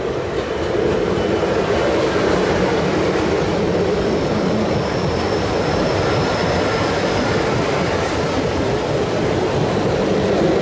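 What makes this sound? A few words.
train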